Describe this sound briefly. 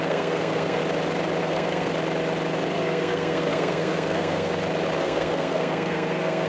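Multirotor drone's motors and propellers humming steadily, a constant drone of several held tones over a rushing haze.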